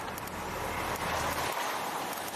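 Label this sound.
traffic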